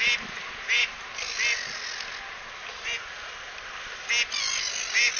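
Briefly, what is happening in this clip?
Waterfowl calling on the water.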